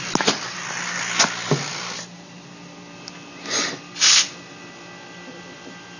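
A few sharp clicks and knocks of handling, then two short hisses of air about four seconds in, the second louder: air puffing out of a small reciprocating refrigerator compressor's tube as the finger blocking it lets go, a sign the compressor still has good compression. A faint steady hum runs underneath.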